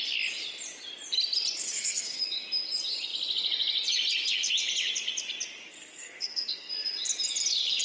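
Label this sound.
birds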